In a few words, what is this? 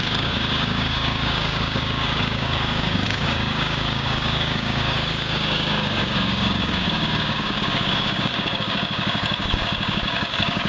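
small engine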